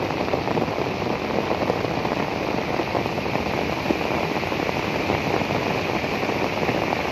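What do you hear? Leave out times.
Heavy rain falling steadily on flooded paddy fields, a continuous hiss of rain on water.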